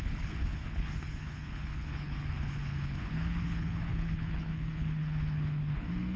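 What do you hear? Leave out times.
1992 Yamaha Vmax 1200's V4 engine through Delkevic slip-on exhausts, riding under load: the engine note climbs and drops sharply at each gear change, several times over, with a steadier stretch of cruising in between.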